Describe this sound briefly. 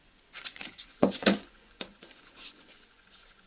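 Hands handling foamiran pieces on a wooden table: rustling and light knocks.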